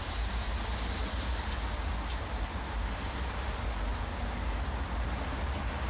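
Steady outdoor background noise: a continuous low rumble with a broad hiss above it.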